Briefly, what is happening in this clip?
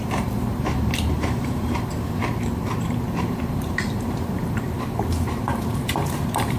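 A spoon stirring and scraping rice and vegetables in a stainless steel bowl, mixing bibimbap: scattered small clicks and taps against the metal with soft squishing of the food.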